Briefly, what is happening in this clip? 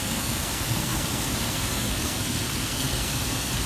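Grain bin unload auger and electric drag conveyor running, with shelled corn pouring into the auger tube: a loud, steady mechanical din with a low hum under a rushing hiss of grain.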